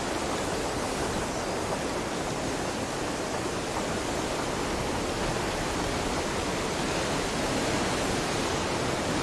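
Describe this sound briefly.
Steady storm ambience: wind with rain and surf noise, even and unbroken.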